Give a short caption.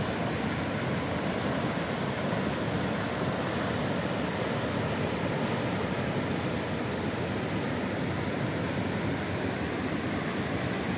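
A river in flood rushing steadily: a dense, even noise of fast, high water.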